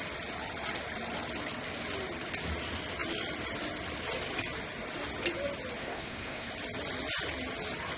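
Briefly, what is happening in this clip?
Almond briouats frying in a pan of hot oil: a steady, fairly quiet sizzle with scattered small crackles and pops.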